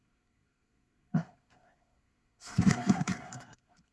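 Glitching audio over a video call with an unstable connection: a sharp click a little over a second in, then about a second of crackly, garbled noise, with a thin steady tone under each glitch.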